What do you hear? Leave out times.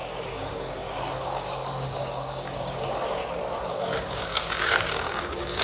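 HO-scale model WAP-7 electric locomotive and LHB coaches running past on the track: a steady motor whir and wheel rumble.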